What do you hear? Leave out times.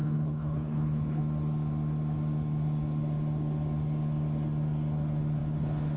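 Boat's outboard motor running at a steady cruising speed as the boat travels: a loud, even hum that does not change pitch.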